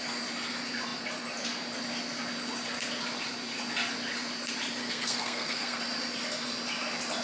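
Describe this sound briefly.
A few sharp snips of grooming scissors trimming hair at a dog's ear. They sound over a steady hum and hiss of room noise.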